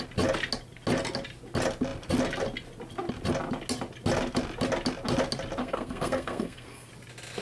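Fingernail scratching and picking at a stubborn sticker on a Pioneer DJM-400 mixer's top plate: irregular scrapes and small clicks, dying away near the end.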